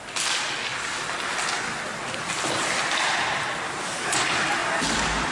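Ice hockey play in an indoor rink: a steady hiss of skates scraping and carving the ice, with a few faint knocks of sticks or puck.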